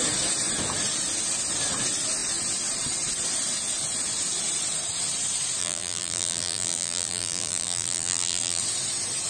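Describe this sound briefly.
Steam-cleaning machine's handheld nozzle jetting steam onto a shoe.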